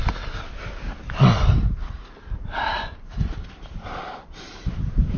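A climber breathing hard, with several sharp gasps and exhalations as he pulls through a crack. Low rumbling on the body-mounted microphone runs under it.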